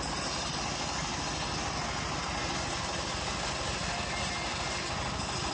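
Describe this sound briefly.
Homemade band sawmill cutting teak planks: the band blade running through the wood over the steady running of the mill's stationary engine. The cutting noise dips briefly a few times, between passes.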